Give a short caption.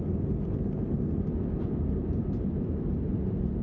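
Jet engine and airflow noise heard inside an Airbus A320 cabin on final approach.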